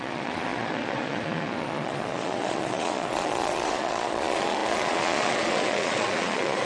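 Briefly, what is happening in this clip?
Several racing quad ATV engines running hard in a pack, revving up and down as they go round a dirt flat track, inside a large enclosed arena.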